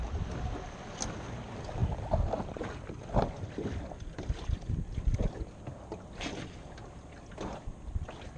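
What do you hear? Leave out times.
Wind buffeting the microphone on a small aluminum rowboat.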